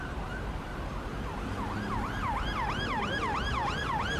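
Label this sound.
siren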